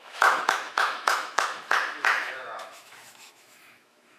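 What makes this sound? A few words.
dog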